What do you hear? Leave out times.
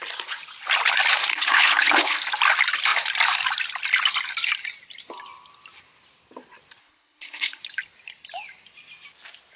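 Pig feet being scrubbed with a steel-wool pad and washed by hand in a metal bowl of water: soft wet scrubbing and dripping in short spells.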